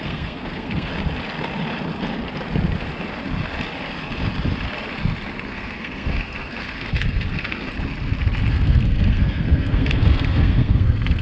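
Mountain bike riding a dirt trail: wind buffeting the camera microphone over a low rumble of tyres and the bike, with a few small rattles. The rumble grows louder in the last few seconds.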